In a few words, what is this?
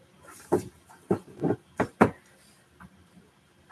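football helmet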